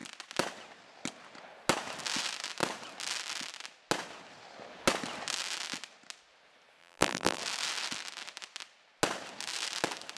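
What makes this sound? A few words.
fireworks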